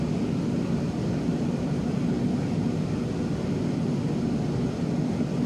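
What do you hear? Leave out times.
Steady hum of a Singapore MRT train standing at an underground platform with its doors open: its air-conditioning and onboard equipment drone under the noise of the station.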